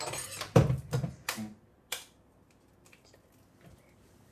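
Clatter and a few sharp knocks of kitchen things set down on a wooden worktop, an electric hand mixer among them, over about the first two seconds. The loudest knock comes a little under a second in and a last sharp click at about two seconds, followed by only faint light taps.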